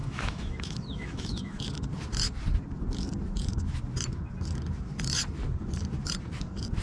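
A run of irregular sharp mechanical clicks, a few each second, over a low steady rumble, with a couple of short descending bird-like chirps about a second in.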